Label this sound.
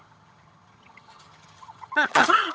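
turkey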